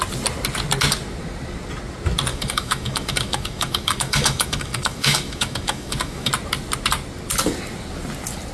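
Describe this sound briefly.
Typing on a computer keyboard: irregular key clicks with short pauses and a few louder taps.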